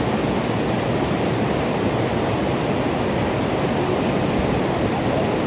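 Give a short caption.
Steady rushing of a creek cascading over rocks in a small waterfall.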